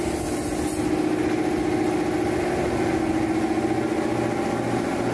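A machine running steadily and loudly: a constant hum with a low throb that pulses on and off.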